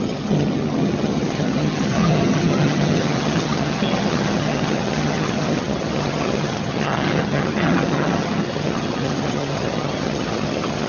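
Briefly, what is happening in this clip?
Thunderstorm: steady rain with rolling thunder.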